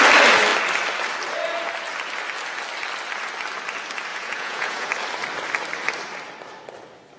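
Audience applauding. It is loudest at the start, thins to scattered claps, and fades out about six and a half seconds in.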